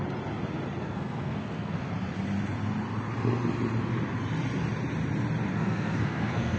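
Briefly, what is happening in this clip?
City road traffic: a steady wash of cars.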